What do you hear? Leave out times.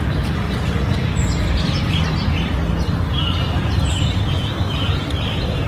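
Outdoor ambience: small birds chirping now and then over a steady low rumble, with faint voices in the background.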